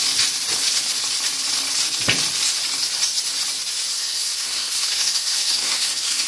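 Steady hiss of steam while the aluminium lid of a pressure cooker is twisted open by hand, with one sharp metallic click about two seconds in.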